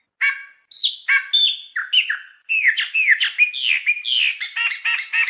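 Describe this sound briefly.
Chopi blackbird (pássaro preto) singing.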